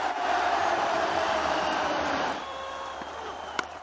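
Cricket stadium crowd cheering loudly after a big hit, dropping away to a quieter murmur about two and a half seconds in. A single sharp click near the end.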